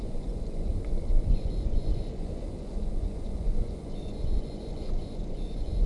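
Wind buffeting the action camera's microphone: a low, uneven rumble that gusts up and down.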